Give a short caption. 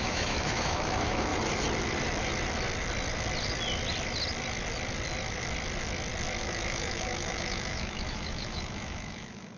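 Steady outdoor background noise, a low hum and hiss, with a few faint high chirps now and then.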